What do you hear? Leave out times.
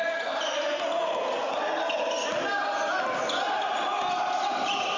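Basketball dribbled and bouncing on a wooden sports-hall court during play, with indistinct voices of players and onlookers calling throughout, all echoing in the large hall.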